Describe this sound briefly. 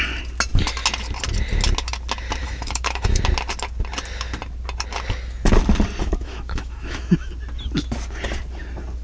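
Metal adjustable wrench being handled and worked: clinks, rattles and scrapes.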